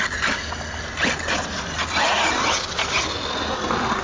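Arrma Kraton EXB RC truck with a 1650 kV brushless system driving off under throttle, heard as a series of short rasping bursts of motor and tyre noise. The bursts thicken about two seconds in.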